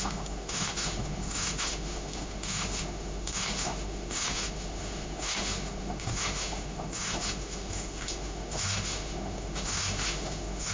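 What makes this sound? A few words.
knife chopping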